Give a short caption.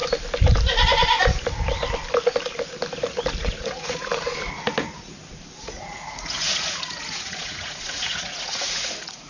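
Goats bleating.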